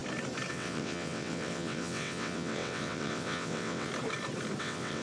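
Steam traction engine running as it drives slowly along, a steady mix of fine mechanical clatter and steam hiss.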